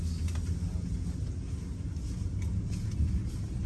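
Steady low rumble inside the cabin of an Airbus A330 during engine start.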